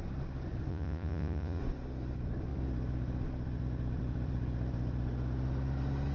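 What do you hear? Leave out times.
Kawasaki motorcycle engine running on the road, with wind rush.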